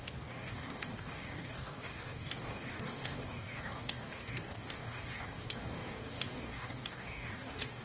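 Handheld deburring tool shaving the rough punched inside edge of a copper-nickel clad 1969 quarter. Faint, irregular little scrapes and sharp clicks as the blade cuts away the burr.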